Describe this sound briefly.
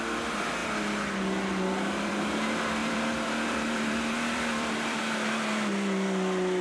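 Off-road 4x4's engine revving under load.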